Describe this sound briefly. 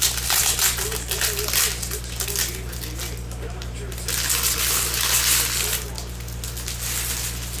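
Foil wrapper of a trading-card pack crinkling in spells as it is pulled open and handled, over a steady low hum.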